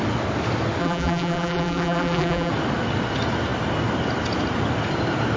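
Open-air hush of a crowd keeping a two-minute silence: a steady low rumble of background hum with no voices.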